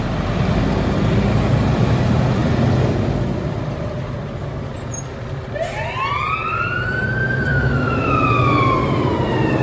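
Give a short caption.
Fire engine's diesel engine running as the truck pulls out, rising and falling with the throttle and growing louder.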